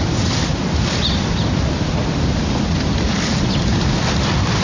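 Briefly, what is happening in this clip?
Broom sweeping fallen leaves on pavement: a run of brushing swishes.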